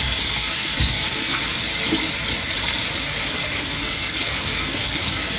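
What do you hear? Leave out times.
Kitchen sink tap running steadily, the water splashing over hair being rinsed and washed under it.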